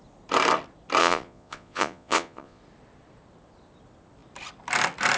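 Hitachi cordless power driver driving screws into a timber beam in short bursts, several in the first two and a half seconds and another cluster near the end, with a few sharp clicks between.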